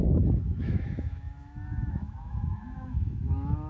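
A cow mooing: one long moo of about three seconds, starting about a second in and rising slightly in pitch near the end.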